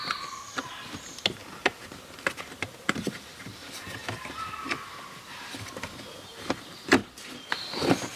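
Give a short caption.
Felt-backed under-dash trim panel being worked loose and pulled out of the footwell by hand: scattered clicks and knocks of its plastic clips and edges.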